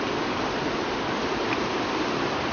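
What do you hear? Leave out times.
The Lehigh River in flood, running high and fast after heavy rain: a steady, even rush of whitewater, with a few faint ticks now and then.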